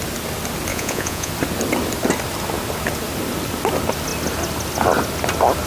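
Mostly quiet, with a few faint clicks and two brief soft rustles near the end. These are the sounds of handling a fishing rod and landing a bullhead on a grassy bank.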